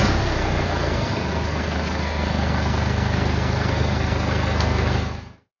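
A vehicle engine running steadily, a low hum under a broad hiss, with a sharp hiss at the start and fading out near the end.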